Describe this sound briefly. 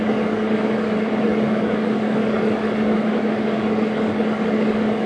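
TIG welding arc on a steel socket from a Lincoln TIG 200.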